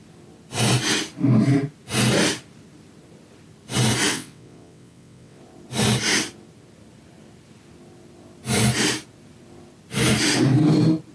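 Blue spring-loaded desoldering pump (solder sucker) being cocked and fired about seven times, each shot a short, loud rush of air, irregularly spaced. It is sucking molten solder out of the switch pads on a mouse circuit board to clear them.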